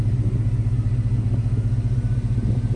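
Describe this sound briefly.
Chevrolet Tahoe V8 idling steadily, a low, even rumble heard from underneath the truck.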